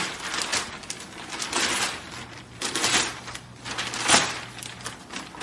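Newspaper pages rustling and crinkling in a string of irregular bursts as a golden retriever grabs and tugs at them with its mouth.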